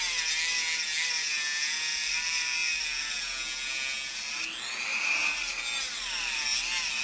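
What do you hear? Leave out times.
Dremel rotary tool with a cutoff wheel running with a high whine, cutting the metal tabs off a dead LiPo cell. The pitch keeps dipping and rising as the wheel bites.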